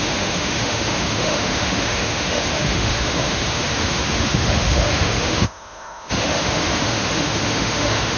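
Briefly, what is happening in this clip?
Steady rush of water pouring and splashing into a small fish pond.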